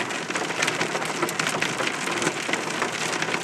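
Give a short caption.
Heavy rain mixed with hail pelting a car's roof and windshield, heard from inside the car: a dense, steady drumming full of sharp little ticks.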